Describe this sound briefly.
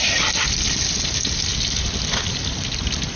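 Chopped green herbs frying in oil in a wok, sizzling steadily, with a wooden spatula scraping and knocking against the pan.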